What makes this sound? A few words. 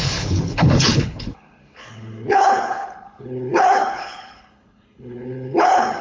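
dog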